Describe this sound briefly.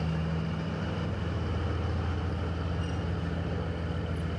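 A heavy vehicle running, a loud, steady deep rumble that swells and eases slightly.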